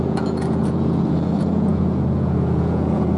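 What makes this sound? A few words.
car engine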